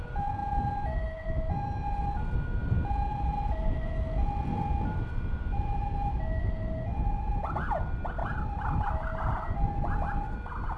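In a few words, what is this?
siren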